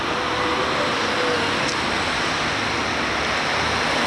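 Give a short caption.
Steady rushing street ambience on a home camcorder's microphone, with a faint wavering tone early on.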